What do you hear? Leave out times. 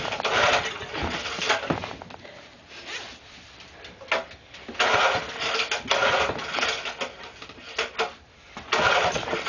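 Small engine of a 2 hp garden tiller being cold-started.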